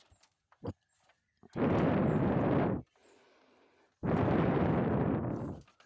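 Splendor motorcycle's single-cylinder engine firing in two loud bursts of rapid exhaust pops, each a second or so long, as the rear wheel is turned by hand in second gear to bump-start it because the kick starter has failed. There is a short click just before the first burst.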